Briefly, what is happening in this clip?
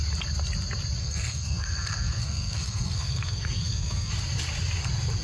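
A steady, high insect drone from the forest over a low rumble, with scattered small clicks and rustles.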